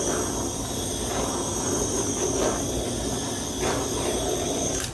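Handheld torch flame hissing steadily as it is passed over wet poured acrylic paint, shut off suddenly about five seconds in.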